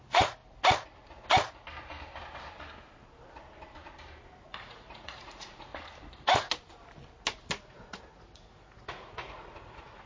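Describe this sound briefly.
Airsoft electric rifle (Ares Amoeba AM-013) fired in single shots.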